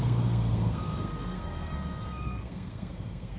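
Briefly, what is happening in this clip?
Cockpit sound of a 1977 Cessna 150 Aerobat's four-cylinder Continental O-200 engine and propeller running steadily in a spin.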